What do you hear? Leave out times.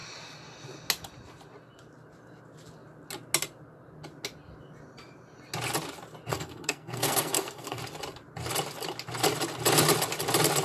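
A vintage black sewing machine stitches through a fabric-covered dog collar strap.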